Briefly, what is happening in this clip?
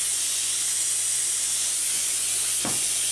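Spray foam insulation gun hissing steadily as it sprays polyurethane foam into a stud wall cavity, with a few faint knocks.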